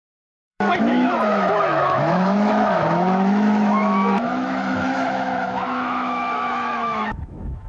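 Nissan 120Y drift car's engine revving up and down with tyres squealing as it slides. The sound starts suddenly about half a second in, drops in level at a cut near the middle, and breaks off again shortly before the end.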